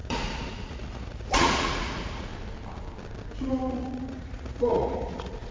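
Badminton racket striking a shuttlecock twice, about a quarter second in and again more loudly about one and a half seconds in, each hit ringing briefly in the hall. Later come two drawn-out squeaks of shoes on the court floor, the second sliding down in pitch.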